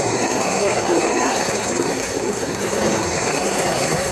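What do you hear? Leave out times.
Bernzomatic MAPP gas torch burning with a steady hiss as its flame is played over the steel head of a golf wedge, heating it to blue the finish.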